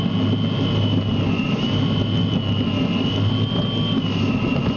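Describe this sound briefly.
Unlimited hydroplane's Lycoming T55 gas-turbine engine running at racing speed, heard from on board: a loud, steady high whine that wavers a little in pitch over a deep drone, with a constant rush of wind and spray.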